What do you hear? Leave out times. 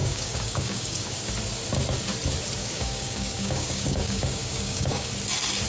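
Diced bacon sizzling steadily as it fries in a pan, with frequent knocks and scrapes of wooden utensils against the pans as it and the pasta are stirred.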